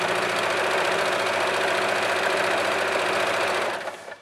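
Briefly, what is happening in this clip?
Usha Janome Allure electric sewing machine running steadily while stitching a zigzag.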